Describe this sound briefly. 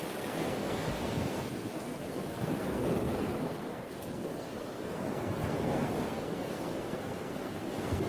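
Ocean surf: waves breaking and washing up the beach one after another.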